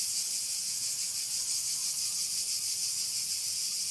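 Steady high-pitched buzzing of insects, unbroken and with a faint rapid pulsing.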